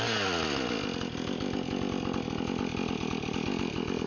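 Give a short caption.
Chainsaw running hard, its pitch rising and falling again and again as it is worked.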